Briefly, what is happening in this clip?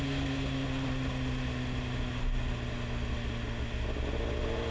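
Sportbike engine on a downhill run, mostly on a closed throttle with its pitch slowly sinking.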